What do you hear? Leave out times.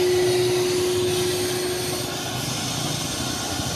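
Wet-and-dry vacuum cleaner running as its floor wand is drawn over a wet, shampooed rug.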